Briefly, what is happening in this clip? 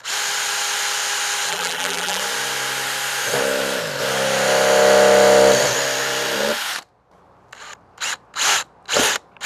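Cordless drill drilling dowel holes.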